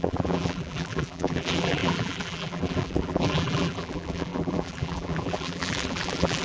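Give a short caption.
Dog sled moving over a snowy trail: runners hissing and scraping on the snow, with frequent knocks and rattles as the sled bumps along, and wind buffeting the microphone.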